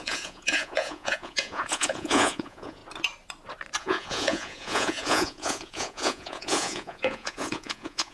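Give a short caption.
Close-up eating: chopsticks scraping and clicking on a plate and a spoon tapping in a glass cup, over many short irregular clicks and scrapes, mixed with mouth noises of eating.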